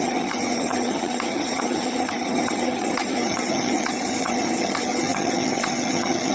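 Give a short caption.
Pulsed TIG welding arc from a Migatronic PI200 inverter.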